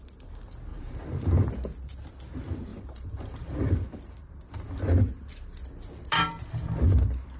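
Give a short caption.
Laundry being pulled out of a front-loading washing machine into a plastic basket: cloth rustling, with scattered knocks and clinks against the drum and basket.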